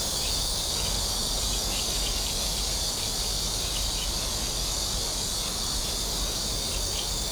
壯圍鄉東港村, Yilan County - Birdsong sound
In windbreaks, Near the sea, Cicadas sound, Birdsong sound, Small village
Sony PCM D50+ Soundman OKM II